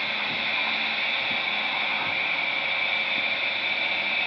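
A steady hiss with a faint hum underneath, unchanging throughout.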